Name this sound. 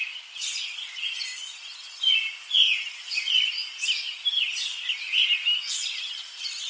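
birds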